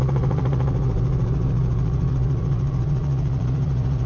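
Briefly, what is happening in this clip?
Helicopter in flight heard from inside the cabin.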